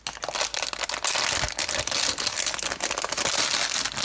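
Packaging crinkling and rustling as it is handled, with scattered sharp clicks; loudest a little under one and a half seconds in.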